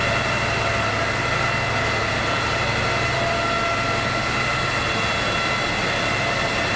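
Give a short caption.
Fire truck engine running steadily, a low hum under a high steady whine.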